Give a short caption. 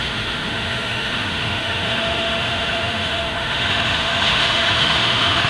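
HO scale model freight cars rolling along the track with a clicking, rattling run of wheels over rail, over the steady diesel rumble of an Alco C425's sound decoder.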